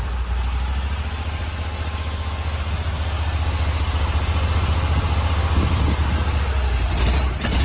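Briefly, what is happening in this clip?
Van-mounted high-pressure drain jetter's petrol engine running loudly.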